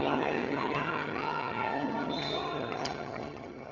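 Indistinct talk from several nearby spectators at a football match, with a thump about a second in and a short high tone a little past halfway.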